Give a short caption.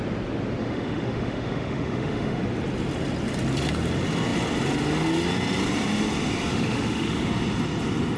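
Pickup truck engine revving as it drives off through soft beach sand.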